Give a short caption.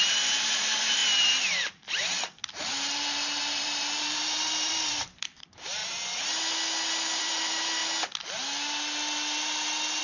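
Cordless drill turning a 6 mm tap through the threaded holes of a suspension strut housing to clean out the threads.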